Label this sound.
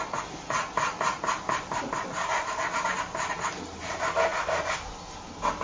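pastel pencil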